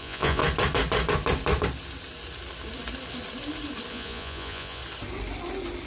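A spatula knocking rapidly against a nonstick frying pan, about ten quick strikes in a second and a half, while stirring and chopping vegan crumbles, onions and cheese in the pan. After that, a steady, quieter sizzle of the food frying.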